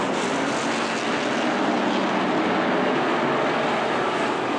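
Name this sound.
race car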